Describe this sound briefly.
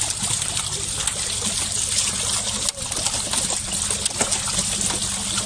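Many fish thrashing and splashing at the surface, crowded together in a seine net drawn in close: a continuous churning of water with rapid spatters throughout.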